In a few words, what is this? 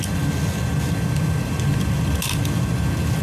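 toy track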